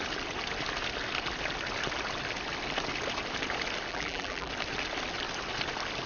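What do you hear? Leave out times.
Water fountain splashing, a steady, even rush of falling water.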